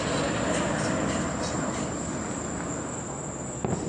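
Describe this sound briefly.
Distant fireworks shells bursting.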